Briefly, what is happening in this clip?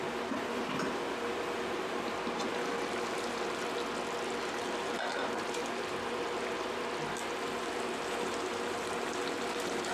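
A metal ladle clinks against a stainless cooking pot and its lid now and then while sauce is spooned over a braising pork hock.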